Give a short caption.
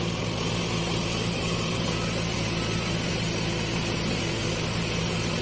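Rice combine harvester's engine running steadily.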